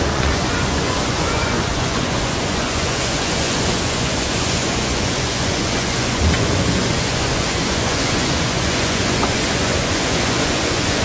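Steady rush of water churned up by the paddle steamer's paddle wheels as it comes alongside the pier, with one brief low thump about six seconds in.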